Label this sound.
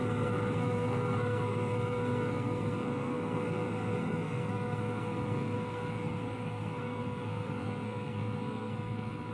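bulldozer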